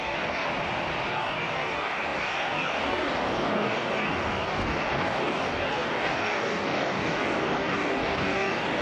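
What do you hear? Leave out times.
Airbus A330 jet engines at high thrust.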